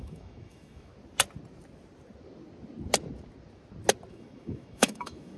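Four sharp clicks over a low rumble. The first comes about one and a half seconds in; the other three follow roughly a second apart.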